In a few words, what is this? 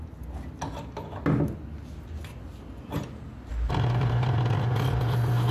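drill press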